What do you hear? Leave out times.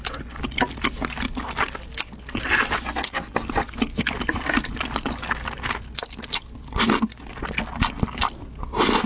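Close-miked mukbang eating: wet slurping of wide glass noodles in sticky spicy sauce and chewing with many small smacks and clicks. A few longer, louder slurps stand out.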